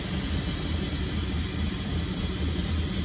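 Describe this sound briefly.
3D printer with an E3D Hemera direct-drive extruder printing: its fans whir steadily while the stepper motors hum in short tones that change pitch with each move of the print head, over a low rumble.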